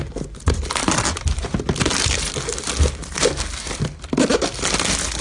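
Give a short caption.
Clear plastic shrink-wrap being picked at, torn and peeled off a cardboard box, with irregular crinkling and crackling and many sharp little clicks throughout.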